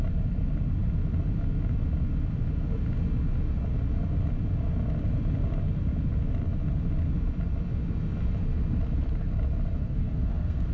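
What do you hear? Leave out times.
Steady low rumble of a vehicle travelling along a city road: engine and road noise that holds even, with no sudden events.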